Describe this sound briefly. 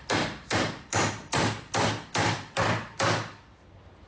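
Hammer driving nails into a wooden brace on a frame of old deck boards.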